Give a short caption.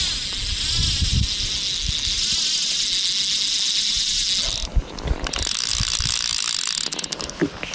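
Fly reel's click-and-pawl ratchet buzzing in about ten spells.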